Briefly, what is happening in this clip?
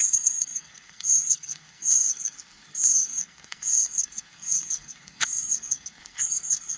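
Cuckoo chick begging.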